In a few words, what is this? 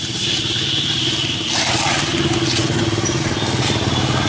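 motor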